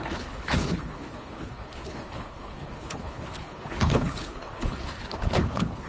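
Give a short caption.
Wind buffeting the microphone on a small boat's bow on choppy water, with three louder surges.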